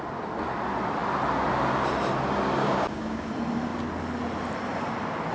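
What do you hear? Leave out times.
A microfibre towel rubbing across a car's rear diffuser.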